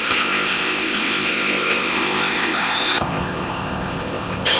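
An electric power tool's motor running with a steady whine over rushing noise. The sound changes abruptly about three seconds in and again near the end, getting louder.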